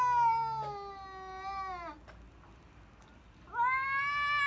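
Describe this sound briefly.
A cat caterwauling.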